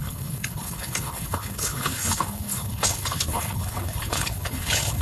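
A person chewing grilled fish with the mouth close to the microphone: irregular wet smacks and sharp clicks.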